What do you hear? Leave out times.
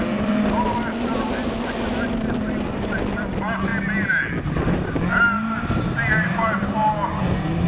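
Several autograss race cars' engines revving together as the pack races around the dirt oval, their pitches rising and falling as the cars accelerate and ease off.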